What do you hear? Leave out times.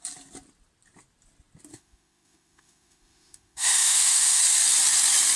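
Small corded angle grinder fitted with a chainsaw bar-and-chain attachment, running at full speed and cutting through firewood logs, which it cuts easily. There are three runs, each starting suddenly and winding down when it stops.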